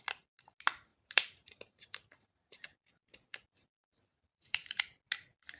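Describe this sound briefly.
Adhesive strips under a Samsung A20's smartphone battery, softened with isopropyl alcohol, tearing and crackling as the battery is peeled up out of the frame. The crackling comes in three spells.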